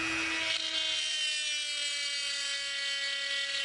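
Dremel 300 rotary tool running at mid speed, its bit melting and carving through a plastic model panel. A steady whine that sags slightly in pitch over the first couple of seconds.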